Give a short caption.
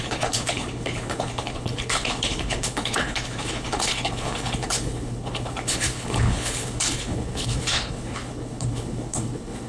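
Typing on a computer keyboard: irregular runs of key clicks, over a steady low hum.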